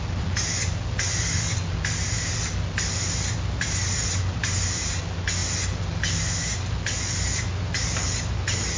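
Aerosol spray-paint can fired through a pistol-grip trigger handle, hissing in about a dozen short bursts just under a second each, with brief gaps between them: light passes of paint.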